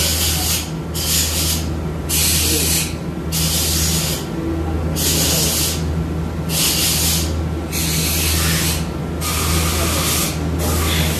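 Compressed-air blow gun fired in repeated hissing bursts of about a second each, with short gaps between them, over a steady low hum.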